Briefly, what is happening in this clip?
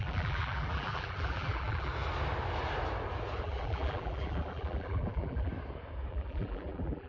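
Boeing 737-800's twin CFM56-7B turbofan engines at takeoff thrust as the airliner rolls down the runway and lifts off.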